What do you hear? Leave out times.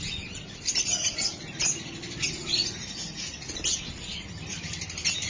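A flock of caged African lovebirds chattering, with dense, overlapping high-pitched chirps throughout.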